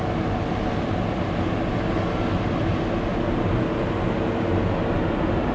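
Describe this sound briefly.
Steady low rumble and rushing noise heard from a ship's upper deck, with a faint steady machinery hum running under it.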